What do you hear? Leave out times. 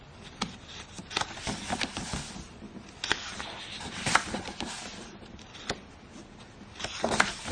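Pages of a printed softcover sketchbook being turned by hand.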